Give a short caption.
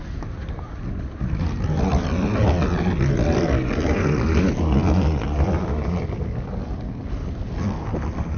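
Wind rumbling on the microphone outdoors.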